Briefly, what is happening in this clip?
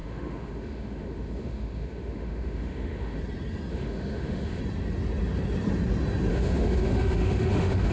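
CSX freight locomotive's air horn blowing for a grade crossing: a long blast, a short one.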